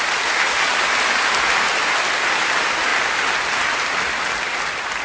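Large audience applauding, a steady dense clatter of clapping that fades away near the end.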